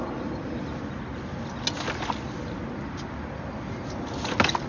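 Light clicks and a metallic jangle as a KTM motorcycle's front forks are pushed down and let spring back with the front brake held, over a steady low outdoor rumble. A sharper clack comes near the end.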